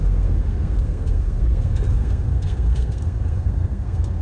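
Low, steady rumble of a car driving, with road and wind noise.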